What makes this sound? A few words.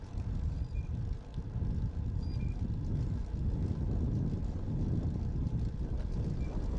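wind noise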